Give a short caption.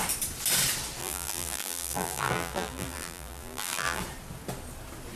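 Crackling and crinkling of a hockey card pack wrapper being torn open, along with handling of a cardboard card box: a run of short, sharp crackles.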